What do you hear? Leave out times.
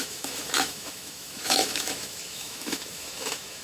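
Pringles potato crisps crunching as they are bitten and chewed: an irregular run of sharp, crisp crunches.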